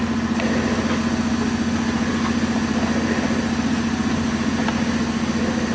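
A steady low mechanical hum, like a small engine running, with two or three faint clicks.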